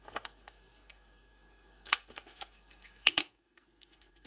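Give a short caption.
Plastic battery-pack case being handled and pried open with a small knife.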